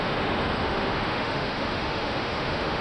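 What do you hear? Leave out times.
Steady rushing airflow and propeller noise on the onboard camera of a large-scale model aircraft in flight, with a faint steady tone running underneath.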